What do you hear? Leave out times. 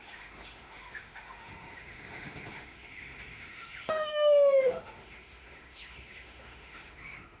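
A large flock of young broiler chickens calling continuously in a dense, steady chorus.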